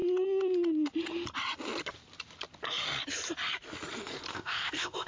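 A man's drawn-out vocal hum, then loud breathy panting, smacking and slurping from eating a roasted turtle by hand.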